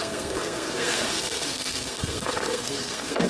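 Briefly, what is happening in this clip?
Rounds of dough frying in oil on a flat aluminium plate over a fire, a steady sizzle, with birds calling in the background.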